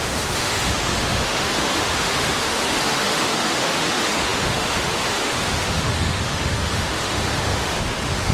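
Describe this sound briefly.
Heavy ocean surf breaking over rocks.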